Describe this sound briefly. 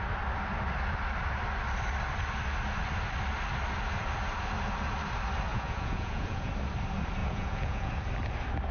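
Steady wind rushing over the microphone of a camera mounted on a road bicycle moving at about 26 mph, heaviest in the low rumble, with tyre and road noise underneath.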